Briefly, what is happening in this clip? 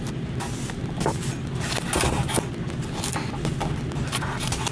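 Chef's knife chopping carrots on a wooden cutting board, a steady series of knocks on the board.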